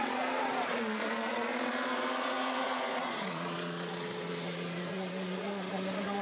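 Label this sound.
race car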